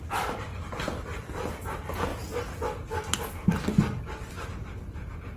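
A dog panting in quick, even breaths. Two short knocks sound about three and a half seconds in.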